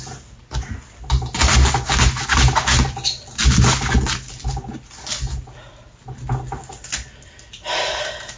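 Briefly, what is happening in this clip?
A kitchen knife slicing through a head of raw cabbage on a cutting board: runs of crisp crunching cuts and knocks on the board, separated by short pauses.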